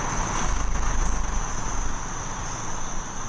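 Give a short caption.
A steady, high-pitched trill from a chorus of insects, with an uneven low rumble and hiss beneath it that rise and fall.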